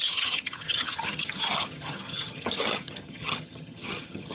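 A person biting and crunching a potato chip close to the microphone. Loud, dense crunches come in the first two seconds, then quieter, sparser chewing crunches.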